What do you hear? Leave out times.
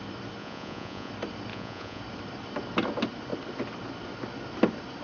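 Scattered clicks and knocks of hand work on a plastic fender flare as it is pushed into the truck and a 10 mm bolt is started, over a steady low hum.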